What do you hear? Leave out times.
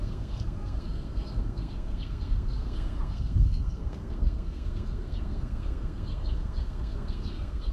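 Birds calling in outdoor ambience: a few short calls that rise and fall, repeated several times, plus scattered high chirps over a steady low rumble.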